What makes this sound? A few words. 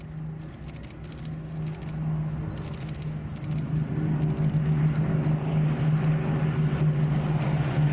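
propeller aircraft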